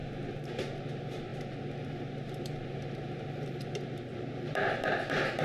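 A steady mechanical hum, with a spatula scraping thick sauce out of a stainless-steel saucepan into a metal tray; the scraping gets louder near the end.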